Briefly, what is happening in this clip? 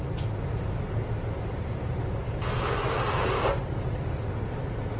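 Steady low drone of a supply vessel's machinery.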